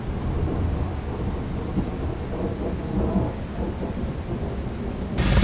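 Low, continuous thunder-like rumble with a hiss over it like rain, swelling louder near the end.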